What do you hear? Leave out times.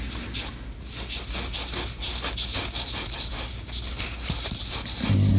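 Baseball cards being slid and flicked one over another in the hands: faint, quick rustles and clicks of card stock.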